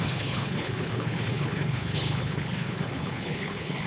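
A small engine idling steadily, a low even hum with a fine regular pulse.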